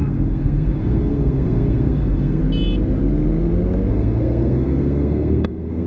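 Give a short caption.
Several sport motorcycle engines revving and blipping together, their pitch swinging up and down.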